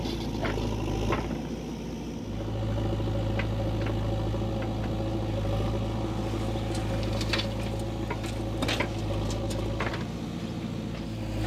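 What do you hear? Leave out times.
JCB 3DX backhoe loader's diesel engine running steadily as the backhoe arm digs and dumps soil into a tractor trolley, with scattered knocks and clunks from the bucket and the falling soil.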